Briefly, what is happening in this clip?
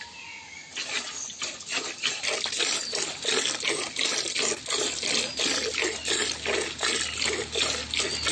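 Milk squirting from a cow's teats into a plastic bucket during hand milking, in a quick, even rhythm of streams.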